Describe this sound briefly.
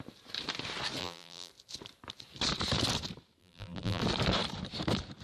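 Handling noise of a phone being slipped into a bag: the bag's material rustles and scrapes over the microphone in several loud surges, with small knocks and clicks.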